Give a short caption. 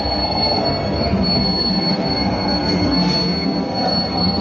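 Continuous running noise of an aluminium bar induction heating and rolling line: a low machine rumble with mid-pitched hum that shifts slightly, under a steady high-pitched whine.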